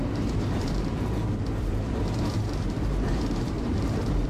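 Tosaden streetcar running along its street track, heard from inside the car: a steady rumble of motor and wheels on rail, with light clicks about once a second.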